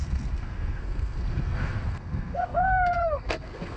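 Wind buffeting the microphone aboard a small boat on open water. About two and a half seconds in there is one high call lasting about a second that rises, holds and then falls, followed by a couple of sharp clicks.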